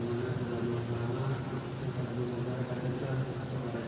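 A man's voice intoning a prayer in Arabic on long, level held notes, with short breaks between phrases.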